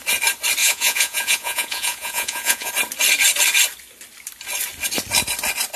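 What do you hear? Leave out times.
Cicadas singing.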